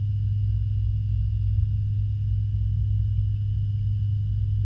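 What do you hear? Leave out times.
Steady low hum and rumble of a pond's filtration pump, heard through the water, with faint soft ticks in the later part.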